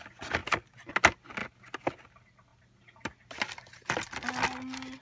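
Plastic blister packs of car vent sticks being handled and set down in a plastic drawer: a run of clicks and knocks, the sharpest a little over a second in, then a pause and one more click.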